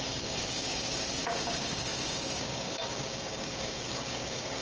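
Zucchini noodles sautéing in olive oil in a frying pan, a steady sizzle, with a utensil clinking against the pan twice, about a second and a half apart.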